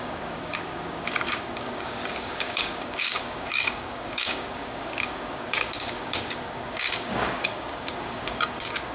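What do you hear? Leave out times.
Craftsman hand ratchet clicking in short strokes, a string of sharp, irregular clicks, as the bolts holding the Bafang BBS02 controller to the motor are tightened.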